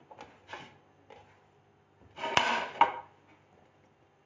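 Kitchen handling around a metal bowl of diced potatoes and chickpeas. There are a few faint taps, then one short clatter with a knock about two and a half seconds in.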